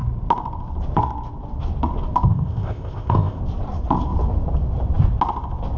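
Small rubber handball smacking repeatedly against the concrete wall and court, each hit a sharp crack with a short ringing ping, about one or two a second, over a steady low rumble.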